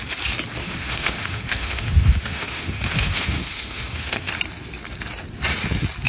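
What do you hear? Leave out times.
Metal garden trowel digging into soil among dry fallen leaves: irregular crunching and scraping, with many short clicks and rustles.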